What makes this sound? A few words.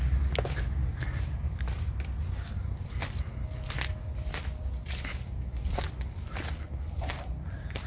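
footsteps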